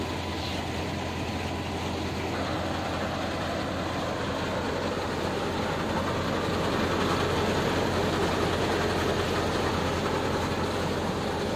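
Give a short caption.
Mung bean thresher running steadily under load, its drum, belts and blower fan making a constant low hum and rush as crop is fed in.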